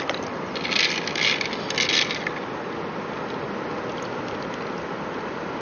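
Pearls clicking and rattling against each other and the shell in an opened freshwater mussel shell as it is handled, with a few single clicks and then a burst of rattling about half a second in that lasts about two seconds. Underneath is a steady hiss of shallow running stream water.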